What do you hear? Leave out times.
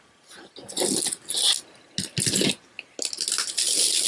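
Handling noise from a beaded necklace of sodalite chips and glass seed beads being picked up and moved, the beads and stone chips clicking and rattling in short irregular bursts.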